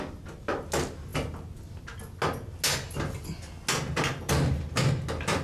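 Irregular clicks and knocks from hands working inside a sheet-metal fluorescent light fixture, handling its wiring, with the loudest knocks about halfway through.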